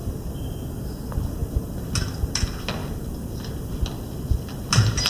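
Foil blades clicking against each other in a series of sharp metallic taps, with footwork thumping on a hardwood floor. About five seconds in, an electric fencing scoring box sounds a steady high beep for about two seconds, signalling a touch.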